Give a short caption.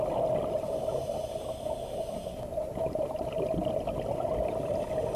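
Scuba diver breathing through a regulator, heard underwater: a short hiss on each inhale.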